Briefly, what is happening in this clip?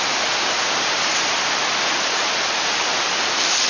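Steady outdoor hiss with a handful of brief, high, sharp sounds scattered through it.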